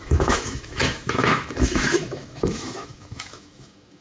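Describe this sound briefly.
Flaps of a large cardboard TV box being pulled open and handled.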